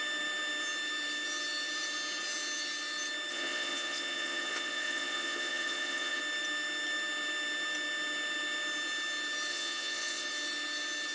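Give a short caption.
Table saw running with a steady motor whine, its blade cutting through wooden boards in several passes, the hiss of the cut swelling with each pass.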